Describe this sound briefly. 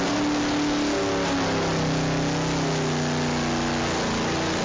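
Naturally aspirated 665 cubic inch big-block Chevy V8 with open four-into-one headers running at full throttle on an engine dyno, its pitch climbing steadily as the rpm sweeps up during a power pull.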